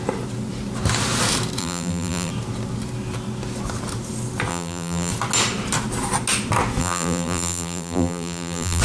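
Fingers peeling and crinkling the thin plastic protective film off a thermal pad: soft rustling with several sharp clicks and crackles, the loudest about five and a half and six and a half seconds in.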